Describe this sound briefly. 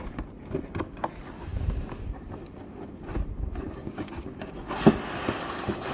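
Cardboard display box and plastic packaging being handled while unboxing a diecast model car: knocks and scrapes of the box, and two longer spells of plastic air-cushion wrap crinkling as it is pulled off the model, with a few sharp clicks.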